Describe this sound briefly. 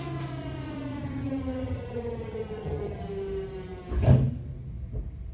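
Seibu 6000-series train's Hitachi GTO-thyristor VVVF inverter whining in several tones that fall together in pitch as the train slows.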